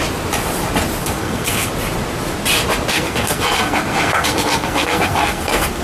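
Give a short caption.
Kittens' claws scratching and scrabbling on cardboard and a blanket.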